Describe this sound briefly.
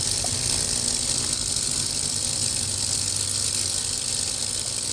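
Ultrasonic cleaner running: a steady high hiss of cavitation in the tank with a low hum under it, as it works rust and crud off a submerged hydraulic valve part.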